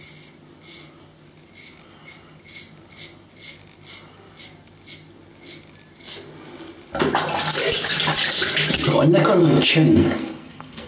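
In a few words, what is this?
safety razor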